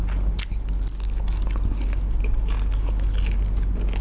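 Close-miked eating sounds: chewing and biting with many short, crisp mouth clicks and crunches, over a steady low hum.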